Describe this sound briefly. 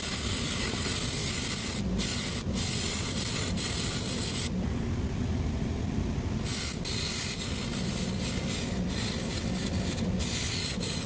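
Variable-speed bench buffer running with a cotton buffing wheel, while a metal buffing-wheel rake is pressed into the spinning wheel in several passes with short breaks. Each pass gives a scratchy rasping hiss over the steady motor hum as hardened, caked-up polishing compound and cotton fluff are torn off the wheel.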